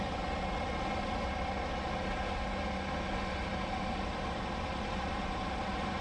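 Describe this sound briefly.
Motorcycle engine running steadily at highway speed, with wind noise on the handlebar-mounted microphone.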